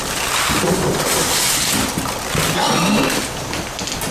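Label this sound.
packing peanuts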